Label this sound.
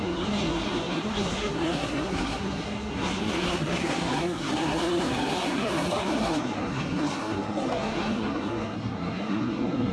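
hydroplane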